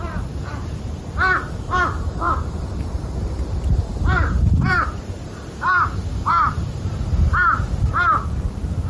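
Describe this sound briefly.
Birds calling over and over.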